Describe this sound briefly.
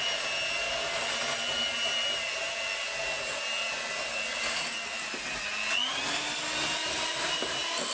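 Electric hand mixer beating cake batter of flour, butter, sugar and eggs in a glass bowl, its motor whining steadily with the beaters clicking against the bowl.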